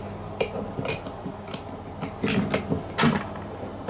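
Irregular light clicks and taps of K'nex plastic pieces being handled and snapped together, a wheel being fitted onto an axle.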